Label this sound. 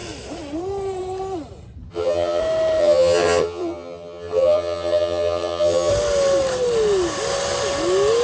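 RC excavator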